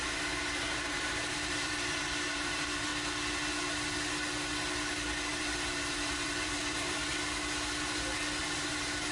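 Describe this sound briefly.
Pet grooming stand dryer running steadily, a motor hum with a rush of air, kept going gently to get a timid dog used to the sound.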